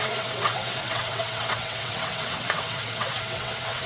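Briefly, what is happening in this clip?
Papaya and tomato sizzling softly as they sauté in a glass pot, with a few light clicks from a spoon and the pepper shaker at the pot.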